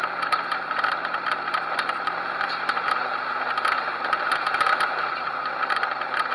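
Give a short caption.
Figure-8 race car's engine running at low revs, heard from inside the car, its pitch rising and dropping in small steps, over a steady rush of wind and road noise.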